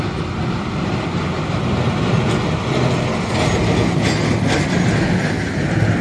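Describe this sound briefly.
A vehicle engine rumbles low and steady under a loud, noisy rush.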